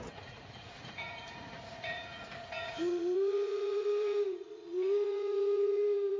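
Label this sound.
train horn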